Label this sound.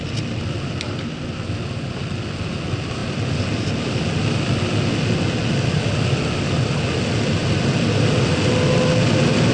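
model airplane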